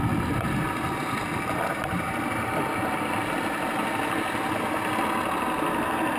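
A steady mechanical hum heard underwater, with two short sharp clicks, one under a second in and one about two seconds in.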